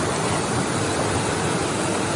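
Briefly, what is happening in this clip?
Steady rush of water tumbling over rocks in a small creek cascade, an even noise that does not change.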